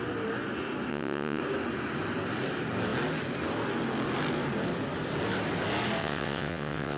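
A pack of BriSCA F1 stock cars racing, their V8 engines running loud and continuous as the field goes round the track.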